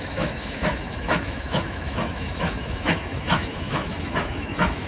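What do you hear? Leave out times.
Steam locomotive 3801 pulling away.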